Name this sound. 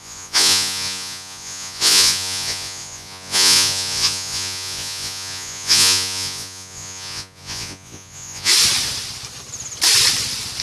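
stick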